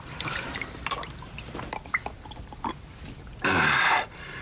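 A man drinking eggnog from a glass mug: small wet sipping and swallowing sounds, then one loud breathy burst about three and a half seconds in that lasts about half a second.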